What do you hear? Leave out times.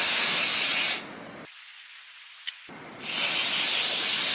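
Aerosol can of foot-spray powder spraying in bursts onto a part.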